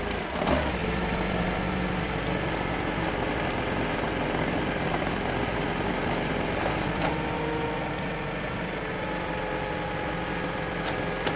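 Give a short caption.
Toyota forklift running steadily as it lifts and carries a loaded steel machine table, with a few sharp clicks and knocks along the way.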